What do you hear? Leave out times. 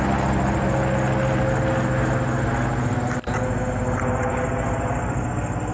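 Single-engine Cessna's piston engine and propeller running steadily.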